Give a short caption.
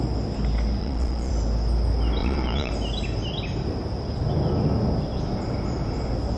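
Insects droning on one steady high note, with a low rumble underneath.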